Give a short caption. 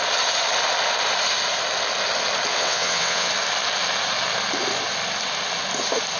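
Fresh saag leaves sizzling in hot oil in a kadhai while a metal spatula turns them, with a few light scrapes of the spatula against the pan.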